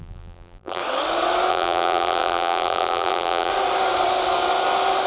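Small 8-amp electric chainsaw switched on about half a second in: its motor spins up in a short rising whine, then runs steadily with the chain cutting into a hardwood railroad tie.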